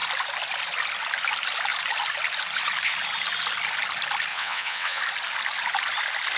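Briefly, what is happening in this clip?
Stream water flowing and trickling steadily.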